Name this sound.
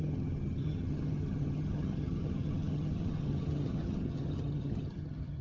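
ATV engine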